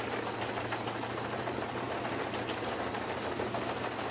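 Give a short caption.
Albach Diamant 2000 self-propelled wood chipper running under load, its engine holding a steady drone while brush and branches are drawn in and chipped.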